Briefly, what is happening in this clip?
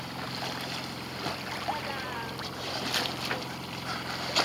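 Sailboat under way at sea: a steady low hum with water washing along the hull and wind on the microphone.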